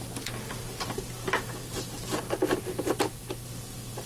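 Scattered light clicks and taps of a portable record player's plastic case being handled and pried at during disassembly, over a steady low hum.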